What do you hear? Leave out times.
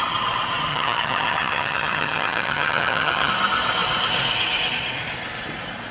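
Model BNSF Dash-9 diesel locomotive running past with a train of double-stack container cars, making a steady mechanical running sound with a high hum. It grows louder as the locomotive nears.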